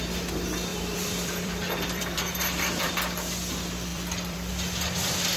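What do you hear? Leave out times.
Aluminium-alloy carport beams being handled and fitted together by hand.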